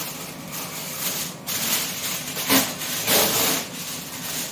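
Packaging being handled off-camera: irregular rustling and crinkling, with short louder bursts between about two and four seconds in.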